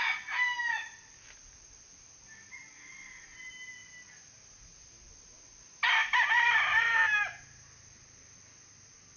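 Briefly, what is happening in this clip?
Gamecock roosters crowing.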